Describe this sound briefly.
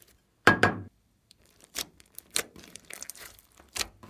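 Thick slime with clay mixed in, squeezed, stretched and pulled apart by hand, giving dense wet crackles and pops.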